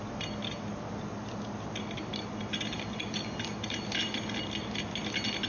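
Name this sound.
lamp canopy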